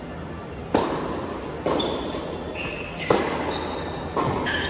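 Tennis ball struck by rackets and bouncing during a rally on an indoor hard court: four sharp pops, beginning with a serve about a second in and ending with a forehand near the end, each echoing in the hall. Short high squeaks from shoes on the court come between the hits.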